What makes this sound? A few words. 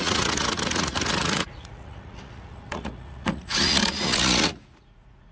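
impact driver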